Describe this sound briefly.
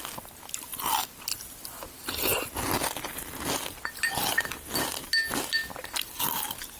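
Close-miked crunching and chewing of crunchy cereal in milk, a steady run of sharp, irregular crackles as mouthful after mouthful is bitten and chewed.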